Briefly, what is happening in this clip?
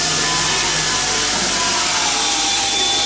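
Steady machine noise with a whine that slowly drifts down and back up in pitch, and a couple of faint clicks.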